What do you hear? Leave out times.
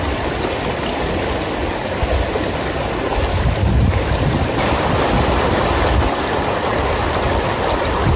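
River water flowing steadily.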